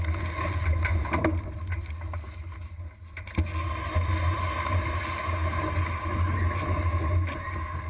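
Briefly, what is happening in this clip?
Wind buffeting the microphone of a camera mounted low on a small sailing catamaran's hull, with water rushing along the hull and frequent knocks and splashes as it sails.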